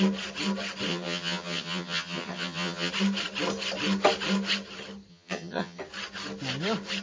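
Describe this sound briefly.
A saw cutting through wood in steady, rapid strokes.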